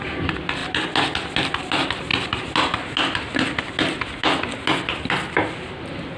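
Hands patting a ball of potato and buckwheat-flour dough flat between the palms to shape a tikki: a quick series of light slaps, about four a second, starting about half a second in and stopping about five and a half seconds in.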